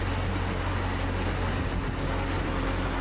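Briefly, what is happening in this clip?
Pontoon boat's motor running under way, over a steady rush of wind and water.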